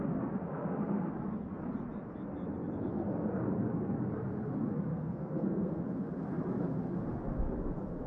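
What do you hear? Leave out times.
Jet aircraft engine noise.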